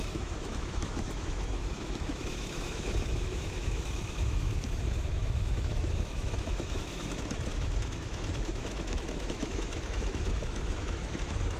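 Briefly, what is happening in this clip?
Miniature steam locomotive running on its track: a steady rumble of wheels and running gear, with a higher ringing tone that comes and goes several times.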